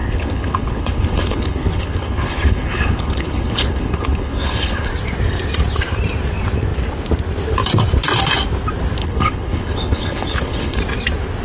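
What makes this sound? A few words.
cooking pot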